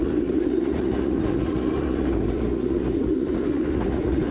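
Electric Crazy Cart drift kart rolling at speed over a paved path: a steady rumble of its small hard wheels and casters on the pavement, under the running drive.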